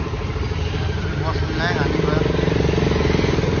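Motorcycle engine running steadily while riding through street traffic.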